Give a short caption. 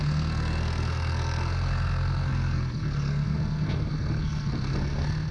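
Tractor engine running steadily as it drives, its pitch stepping up and down with the throttle.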